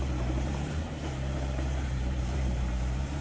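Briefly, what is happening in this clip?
Komatsu mini excavator's diesel engine running steadily as the machine moves on its tracks.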